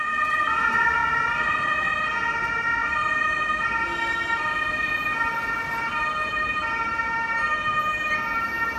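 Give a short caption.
Ambulance's German two-tone siren (Martinshorn) sounding on an emergency run, its two notes alternating steadily.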